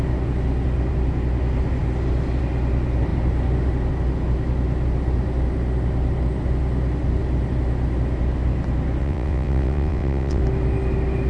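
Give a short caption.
Steady in-cab drone of a vehicle cruising on a highway: low engine and tyre noise with a constant hum.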